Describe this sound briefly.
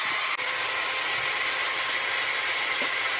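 Small electric rotary tool running with a steady whine while sanding wood.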